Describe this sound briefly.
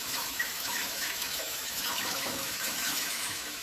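Food frying in a pan on the stovetop.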